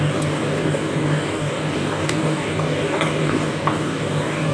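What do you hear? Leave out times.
A steady machine hum runs under the stirring of thick halwa in a non-stick pan, with a few faint clicks of the spatula against the pan.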